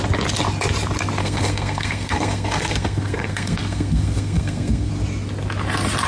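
Clear plastic bag crinkling and rustling in irregular bursts as sliced bacon is handled out of it, over a low steady hum.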